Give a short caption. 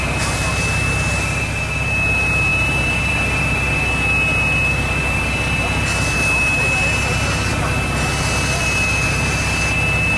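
Fire engines' diesel engines and pumps running steadily: a continuous low drone with a thin, steady high-pitched whine over it.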